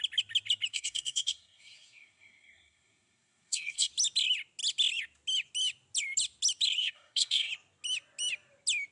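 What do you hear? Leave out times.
Orange-headed thrush singing in bouts of fast, varied, high-pitched phrases separated by short pauses.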